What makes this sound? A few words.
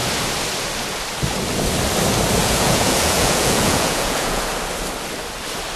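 ocean waves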